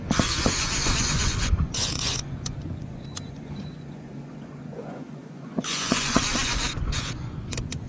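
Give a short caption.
A baitcasting reel being cranked while fighting a hooked fish.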